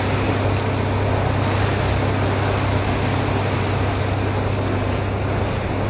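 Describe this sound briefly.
Linssen Grand Sturdy motor yacht under way: a steady low diesel engine drone, with water rushing along the hull and wind on the microphone.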